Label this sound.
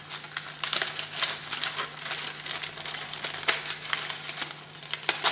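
aluminium foil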